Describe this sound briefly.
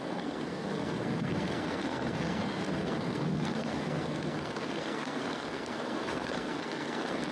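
Heavy rain pouring steadily in a thunderstorm.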